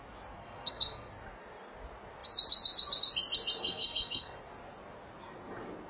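Caged European goldfinch singing: a short high call about half a second in, then a loud two-second phrase of rapid, repeated high notes.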